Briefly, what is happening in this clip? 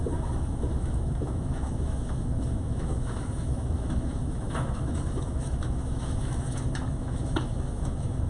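Steady low rumble of room noise with scattered small clicks and taps, the sound of a council chamber in a pause between agenda items.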